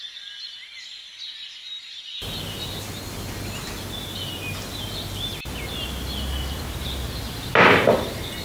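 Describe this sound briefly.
Birds chirping steadily in the background.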